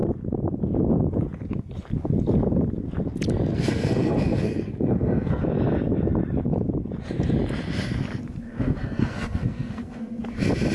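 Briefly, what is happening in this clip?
Wind rumbling steadily on the microphone.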